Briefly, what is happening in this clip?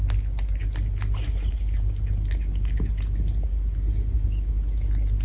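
A cat chewing and lapping wet food from a small plastic tray.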